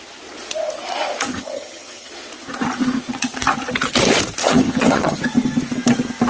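Scuffling and handling noise as a hooked freshwater eel is wrestled and grabbed on rocky ground. Mostly quiet with a few faint clicks at first; from about two and a half seconds in come rustling, scraping and a run of sharp knocks and thumps, loudest near the end.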